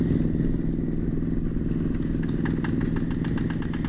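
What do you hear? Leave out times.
Two-wheel walking tractor's diesel engine running under load as it pulls a loaded trailer through a muddy rice field.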